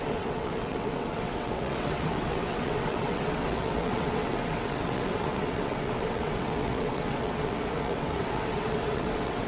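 Inside an SMRT C151 metro car running at steady speed: a continuous rumble of the train on the track with a steady hum over it.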